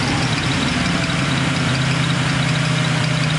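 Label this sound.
car engine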